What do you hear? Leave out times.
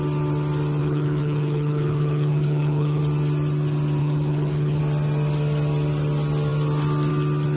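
Facial tissue folding machine running: a steady loud hum with a strong low drone and several steady higher tones above it.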